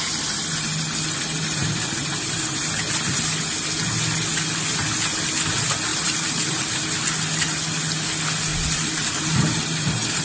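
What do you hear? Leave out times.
Tap water pouring steadily into a tub of water and splashing, with a steady low hum underneath.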